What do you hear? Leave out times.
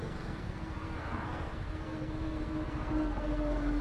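Single-cylinder motorcycle engines idling side by side, a Hero Xpulse 200 and a BMW G 310 GS, with a fast, even low pulse. A truck approaches on the highway.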